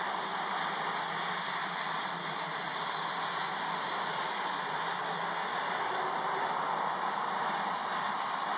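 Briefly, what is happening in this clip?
Northrop F-5E Tiger II jets' General Electric J85 turbojets running on the ground at low power: a steady, loud rushing whine that does not rise or fall.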